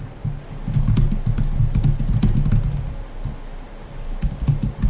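Typing on a computer keyboard: a quick run of key clicks and thuds from about half a second in, a short pause, then another burst near the end.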